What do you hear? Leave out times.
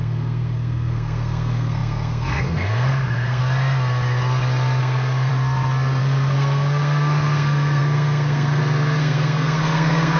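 Snowmobile engine running under throttle as the sled pulls away and picks up speed.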